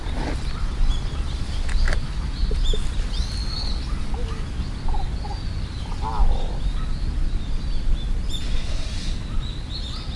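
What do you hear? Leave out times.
Tabby cat meowing several times in short calls.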